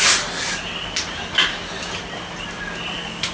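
A few faint clicks and a short rustle over a low steady hum, with one sharper click a little before halfway through.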